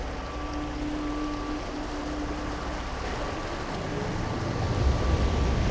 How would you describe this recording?
train bridge over the river Hunte. The bridge has a special construction to open for ships to pass through (german: Rollklappbrücke). Sound of ships, a warn signal, bridge swinging back to it's normal position, cyclists and pedestrians crossing. (Sony PCM D50, Primo EM172)